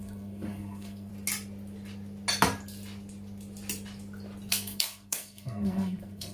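Crab shell cracking as it is pulled apart by hand, with a handful of sharp separate cracks and clicks among the dishes, over a steady low hum.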